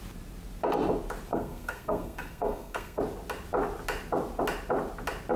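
Hand screwdriver turning a screw through a vacuum docking-station backplate into the wall: a run of short clicks, about two or three a second, starting about a second in.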